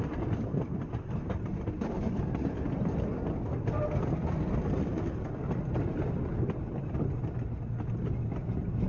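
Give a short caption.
Blackpool 'Boat' open-top tram running along the track: a steady rumble of steel wheels on rail, with clicks over the rail joints.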